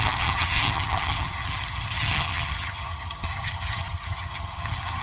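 Wind buffeting an action camera's microphone: a steady low rumble under an even hiss, with a few faint clicks.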